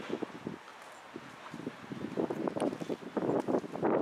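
Wind noise on the microphone with a quick run of irregular light knocks and rustles, busier in the second half.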